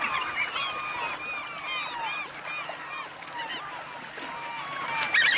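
A flock of gulls calling over one another, many short overlapping squawks and wails, with a louder burst of rapid high calls near the end.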